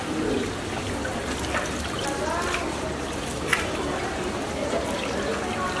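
Water trickling steadily under faint background voices, with one sharp click a little before the four-second mark.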